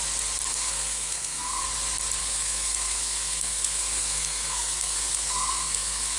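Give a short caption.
Night bush ambience: a steady high-pitched insect drone.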